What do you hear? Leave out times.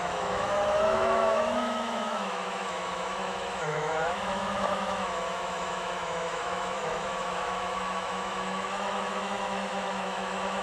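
FPV quadcopter's motors and propellers whining steadily, the pitch rising and falling as the throttle changes through turns.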